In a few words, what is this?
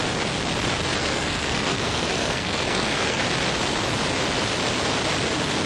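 wind noise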